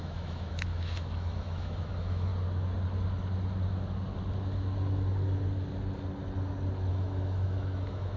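Steady low rumble of highway traffic, growing slightly louder toward the end, with a faint engine note from a passing vehicle in the second half.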